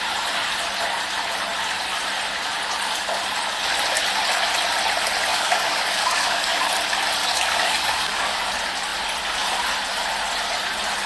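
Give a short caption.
Water spilling down the many small cascades of a slate stone water-wall fountain onto the pebbles of its basin: a steady trickling and splashing, with a faint steady hum underneath.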